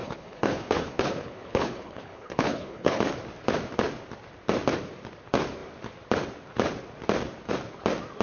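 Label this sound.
fireworks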